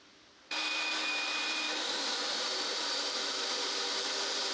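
Vacuum motor of an orange Safran industrial cleaning machine running at full power: a loud, steady rushing with a thin motor whine. It comes in abruptly about a second in.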